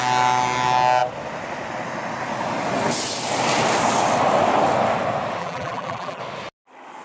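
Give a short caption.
Trucks driving past on a highway, their noise swelling as they come close, with horn signals.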